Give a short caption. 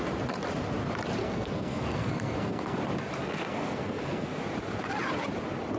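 Skateboard wheels rolling on concrete, a steady rumble, with several sharp clacks from the boards scattered through it.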